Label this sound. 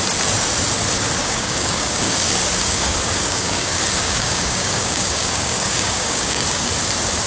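hiss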